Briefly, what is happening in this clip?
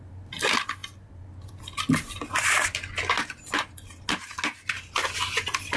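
Plastic DVD cases being handled close to the microphone: irregular clacks, taps and rustles, with a few short pauses.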